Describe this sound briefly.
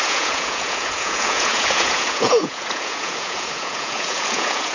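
Small waves washing and lapping on a stony shore.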